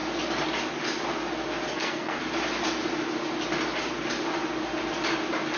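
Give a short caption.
HP LaserJet Pro M402d laser printer running a two-sided print job: a steady motor hum with irregular clicks and clacks of the paper-feed mechanism.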